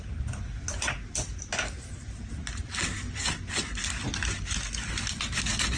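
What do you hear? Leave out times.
Close, irregular scratching and rubbing with many small clicks and taps, as of hands working on a guitar during a setup.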